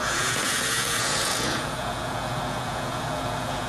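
Philips Trilogy 100 ventilator delivering a mechanical breath: a rush of air through the circuit lasting about a second and a half, fading to its steady running hum.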